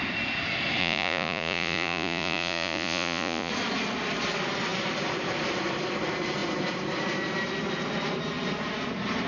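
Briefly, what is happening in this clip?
Embraer 175's twin GE CF34-8E turbofans at climb power as the jet passes overhead after takeoff.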